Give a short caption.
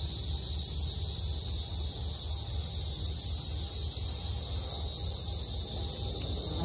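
Steady chorus of insects singing in the summer trees, a continuous high-pitched shrill drone in several layered pitches, with a low rumble underneath.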